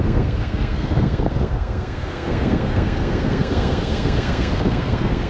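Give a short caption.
Wind buffeting the microphone over waves breaking on a rocky shore.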